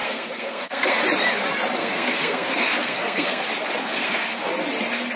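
Steady hiss of rain and floodwater, with a short dropout about half a second in, then slightly louder with faint voices in the background.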